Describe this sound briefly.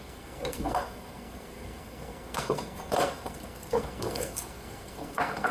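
Hand tools and a wiring harness being handled on a workbench: scattered clicks and knocks as wire cutters and a utility knife are picked up and set down, with rustling of the harness wires between.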